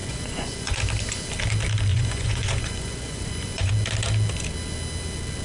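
Typing on a computer keyboard: a run of keystrokes for about two seconds, a short pause, then a second brief run about three and a half seconds in.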